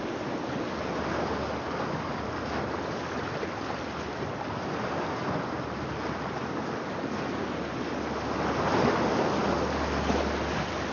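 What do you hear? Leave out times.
Ocean surf: a steady wash of waves.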